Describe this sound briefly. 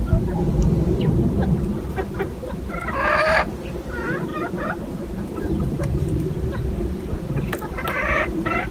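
Asturian hens clucking and calling in short bouts.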